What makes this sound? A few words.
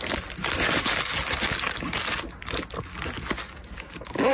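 makeup pouch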